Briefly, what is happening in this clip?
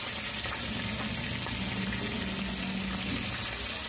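Pabda fish frying in hot mustard oil in a kadai: a steady sizzling hiss with a few sharp spattering pops.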